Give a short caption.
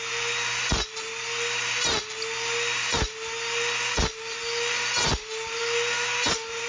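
Dremel rotary tool running on a hand-cranked Norwood sawmill blade sharpener, grinding the band blade tooth by tooth.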